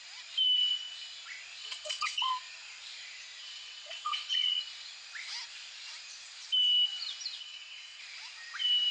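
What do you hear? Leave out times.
Daytime tropical forest ambience.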